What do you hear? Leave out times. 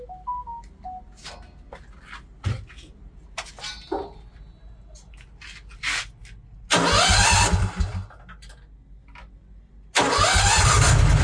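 Large Fireman petrol generator's engine being started.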